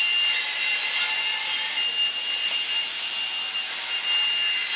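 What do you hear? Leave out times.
Makita 36V cordless brush cutter running and cutting through grass and weeds: a scraping hiss with a steady high motor whine.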